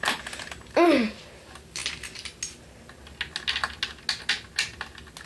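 Plastic Lego bricks being handled, giving a run of light, irregular clicks.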